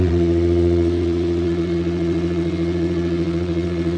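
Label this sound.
car exhaust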